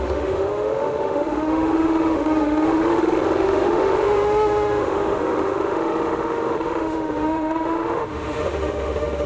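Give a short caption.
Suzuki GSX-RR MotoGP bike's inline-four engine running at a fast idle with repeated quick throttle blips.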